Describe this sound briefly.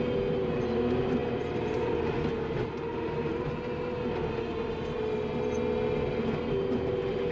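Skid steer engine and hydraulics running while driving a power rake attachment over dirt, heard from inside the cab: a steady hum with a whine that wavers up and down. A few light ticks come in the later part.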